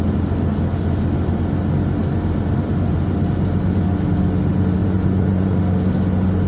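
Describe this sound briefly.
Engine drone and road noise heard from inside a vehicle cruising at highway speed: a steady low hum over a continuous rush of tyre and wind noise.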